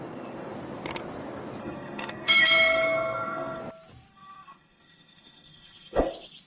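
A goat bleats once, a loud steady call starting about two and a half seconds in and lasting over a second, over outdoor background noise. A short sharp knock comes about six seconds in.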